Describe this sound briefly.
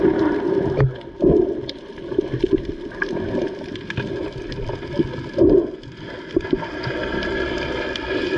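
Muffled underwater sound of sea water sloshing and bubbling around a camera just below the surface, with many irregular clicks and knocks, among snorkellers kicking with fins.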